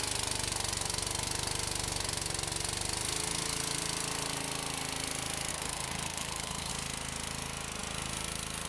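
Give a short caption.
1969 Sears Suburban Hydrotrac 12 garden tractor engine running steadily under load, driving its front snowthrower through wet, heavy snow, with a John Deere GT235 garden tractor and snowthrower running alongside.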